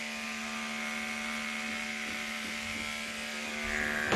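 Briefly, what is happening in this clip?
Electric hair clippers buzzing steadily as they cut the hair around the ear.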